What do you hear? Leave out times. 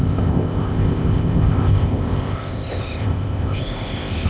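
Steady, noisy warehouse background rumble picked up on a moving hand-held phone.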